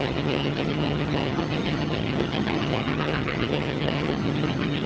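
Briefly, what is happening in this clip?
Steam-hauled passenger train passing close below and running away down the line. The coaches' wheels click over the rail joints in repeated groups over a steady rumble, with a hiss of steam.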